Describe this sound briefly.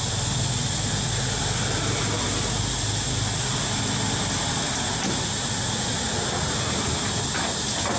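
A few sharp knocks.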